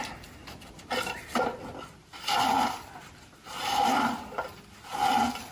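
A hand saw cutting wood: six steady rasping strokes, about one every second and a quarter.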